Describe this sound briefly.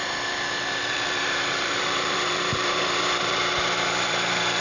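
RC scale model helicopter on a Century Falcon frame: a steady whine from its motor and rotors that grows louder as it comes in low to hover and land.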